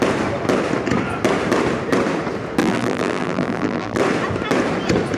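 Aerial fireworks shells bursting in quick succession, a string of sharp bangs about two a second with a continuous background of crackle and noise.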